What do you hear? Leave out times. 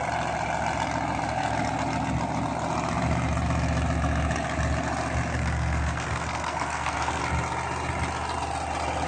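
Engine idling steadily.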